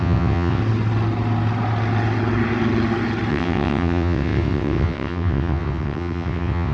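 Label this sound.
helicopter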